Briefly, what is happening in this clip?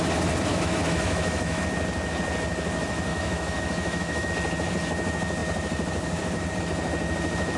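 Helicopter engine and rotor heard from inside the cockpit, running steadily with a constant whine over a low throb as it moves low along the runway and climbs away.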